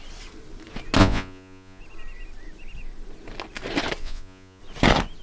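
Crisp knocks and rustles from fresh tandoor flatbreads being handled and set down on a stack: one sharp knock about half a second in, then a few more near the end. Small birds chirp faintly between them.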